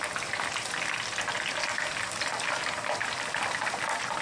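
Flour-coated chicken pieces deep-frying in hot oil at about 350 °F, sizzling with a dense run of fine crackles and pops. This is the first fry of a double fry.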